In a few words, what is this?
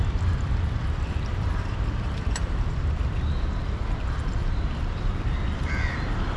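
crow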